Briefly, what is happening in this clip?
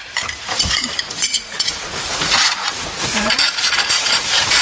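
Chopsticks and plates clinking and tapping as several people eat dumplings, a busy scatter of small clicks.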